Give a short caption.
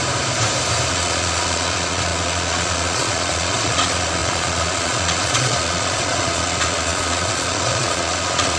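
New Holland combine harvester running while harvesting rice: steady diesel engine and threshing machinery noise.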